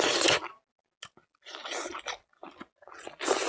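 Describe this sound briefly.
Close-miked chewing of a mouthful of rice and buffalo innards curry: wet mouth and chewing sounds in bursts.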